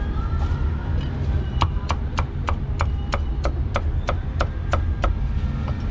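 Heavy meat cleaver chopping roast pork on a round wooden chopping block. A quick run of about a dozen strokes, roughly three a second, comes in the middle, with a few single chops before it.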